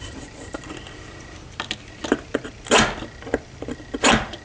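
Small clicks and taps of a steel bracket piece and a metal scribe being handled and positioned on a workbench for marking. Two louder short sharp sounds come about three and four seconds in.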